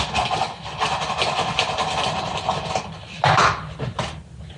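Crinkling and rustling of a paper wrapper being handled, then one sharp knock about three and a half seconds in as an item is set down on the kitchen counter.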